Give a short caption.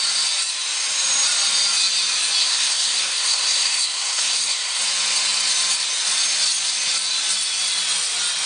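Electric angle grinder running under load, its disc grinding away the cured fiberglass-and-resin rim around a repair patch: a steady high whine over a rasping hiss, the whine wavering a little as the disc works.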